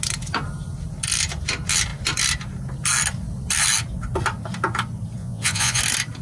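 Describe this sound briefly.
Hand socket ratchet clicking in short, irregular bursts as the oil pan bolts on a Jeep Cherokee XJ are broken loose and backed out, over a faint steady low hum.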